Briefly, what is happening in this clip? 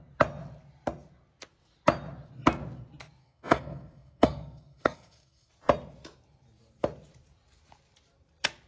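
A large curved cleaver chopping goat meat on a thick round wooden block.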